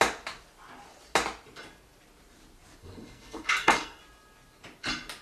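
Sharp metal clicks and clinks, about eight in all, as the copper ground wire is fastened to the ground screw on a light fixture's metal mounting bracket. A pair of clinks about three and a half seconds in rings briefly.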